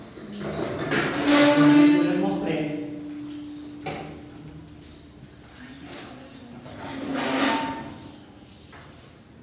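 A metal tripod stand being dragged and set in place, scraping with a drawn-out squeal about a second in and scraping again near the end.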